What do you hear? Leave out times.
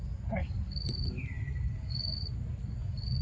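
An insect chirping in the background.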